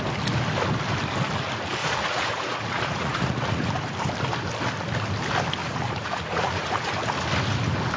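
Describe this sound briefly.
Wind rushing over the microphone, with the wash of small waves on the shore underneath; steady and fluctuating.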